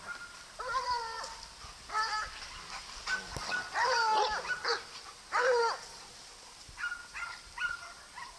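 Dogs barking and yipping in play: a series of short barks, loudest about three and a half to five and a half seconds in, with a few thin high-pitched whines between them.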